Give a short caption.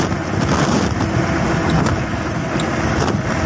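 A car driving steadily along a highway, heard from inside the cab: a constant rush of engine, tyre and wind noise, with occasional short thumps of wind buffeting the microphone.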